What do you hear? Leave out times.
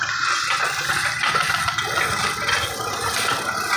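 Bicycle being ridden along a road: steady tyre and road noise with many small scattered clicks and ticks.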